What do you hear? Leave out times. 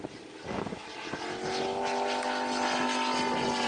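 Engine and propeller of a radio-controlled scale Hawker Sea Fury model plane in flight, growing louder as it passes overhead.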